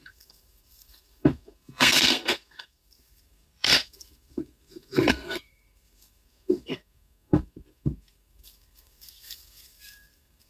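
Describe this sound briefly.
Clicks, knocks and clatters of metal and plastic parts and tools being handled and set down on a wooden table while a cordless circular saw is taken apart.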